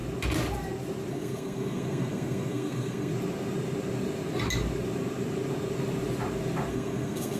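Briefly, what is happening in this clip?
Steady hum of a running kitchen appliance, with scattered clicks and knocks of dishes and utensils being handled on the counter.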